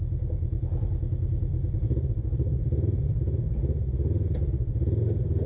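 A Polaris RZR side-by-side's engine running steadily, a dense low rumble with a fast pulsing beat and some light clatter.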